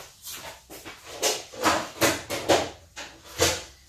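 Paper and craft tools being handled on a work table: a string of short rustles and light knocks, about six over a few seconds.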